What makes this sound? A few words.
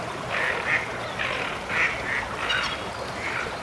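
duck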